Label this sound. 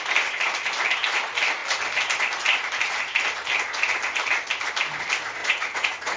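applause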